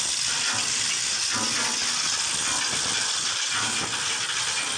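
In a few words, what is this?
hiss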